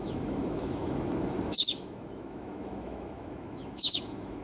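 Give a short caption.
Sparrow chirping.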